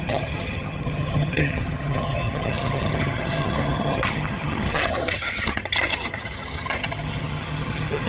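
Skateboard wheels rolling on concrete as a skater ollies down a stair set, with a sharp pop and then a loud smack of the landing about four and a half seconds in. A smaller clack comes near the end.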